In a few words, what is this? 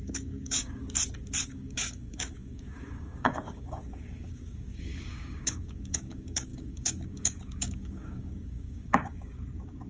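clicks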